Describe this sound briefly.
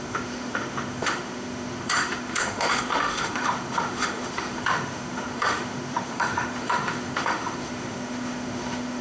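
Screwdriver clicking and scraping as the screws holding the heat sink of a Dell OptiPlex 745 desktop are driven in, with scattered metallic clinks and taps from the heat sink and case.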